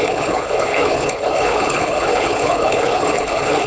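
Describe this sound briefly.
Manual hand-cranked piston ring filer.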